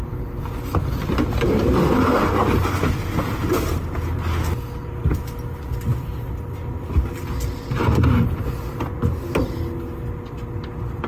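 Wooden panels being handled and shifted: scattered knocks and scraping, with a heavier thump about eight seconds in.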